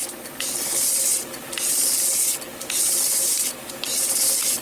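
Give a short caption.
Abrasive polishing stick rubbed against a brass piston spinning in a lathe, polishing it down to fit its cylinder.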